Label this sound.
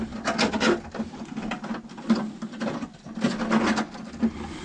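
hand tools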